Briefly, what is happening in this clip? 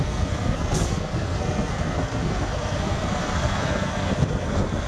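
Freightliner Columbia semi truck's Detroit Diesel Series 60 14.0L inline-six turbo diesel running steadily.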